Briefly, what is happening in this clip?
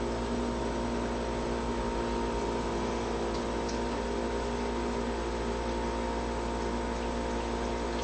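A steady mechanical hum made of several fixed tones.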